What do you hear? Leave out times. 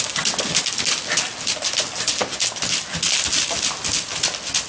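A horse's hoofbeats on a wood-chip arena floor.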